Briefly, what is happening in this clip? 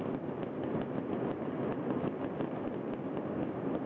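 Fireworks going off in the distance, heard as a continuous dense rumble and crackle.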